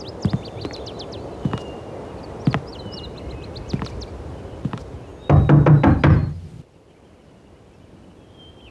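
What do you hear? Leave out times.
A fist knocking on a wooden front door with leaded-glass panes.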